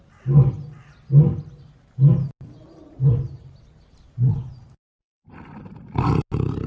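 A big cat calling in a series of deep, hoarse grunting roars, about one a second, six in all. After a short break near the end a different, steadier animal sound starts.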